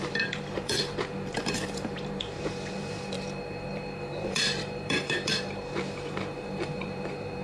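Utensils clinking against dishes during a meal: a few scattered sharp clinks, the loudest about four and a half seconds in, quickly followed by three more.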